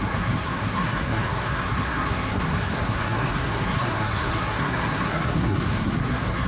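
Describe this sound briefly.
Bizon Z056 combine harvester cutting wheat: its diesel engine and threshing machinery running steadily at working speed, a constant even drone.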